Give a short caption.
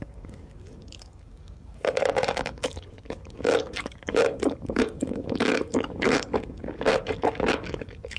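Close-miked chewing of a big mouthful of sauce-coated enoki mushrooms.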